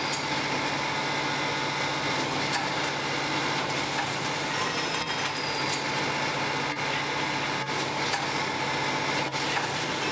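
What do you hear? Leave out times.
Automatic vertical form-fill-seal coffee powder packaging machine running.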